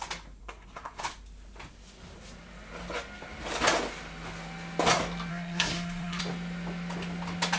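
A few clicks and knocks, then a 3D printer switched on: a steady low hum from it starts about four seconds in and keeps running.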